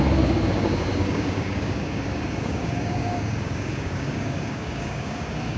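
Steady street noise: traffic running with a low rumble that eases about half a second in, and faint distant voices.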